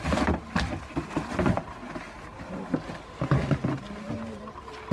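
A goat kid wrestling an empty cardboard box: irregular knocks, scuffs and rustles of the cardboard as it is butted, lifted and tipped over.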